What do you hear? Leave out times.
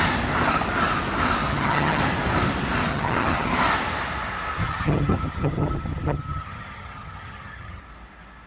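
Trains passing through a station.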